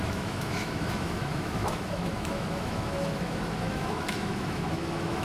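Steady low rumble of a city bus driving, its engine and road noise heard from inside the passenger cabin.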